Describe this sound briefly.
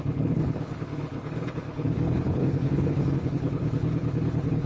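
Motorcycle engine running, its pitch rising and falling as the throttle changes.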